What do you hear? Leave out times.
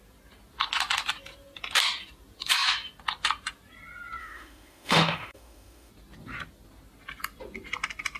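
Hard plastic toy guns knocking and clattering as they are handled and shifted about in a cardboard box: several single sharp clacks and short runs of rapid clicking.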